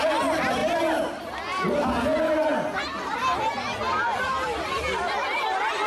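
A crowd of schoolchildren and adults chattering, many voices talking over one another at once.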